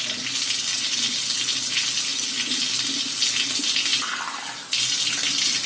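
Bathroom sink tap running into the basin while a face is washed and rinsed by hand, with a brief lull in the splashing about four seconds in.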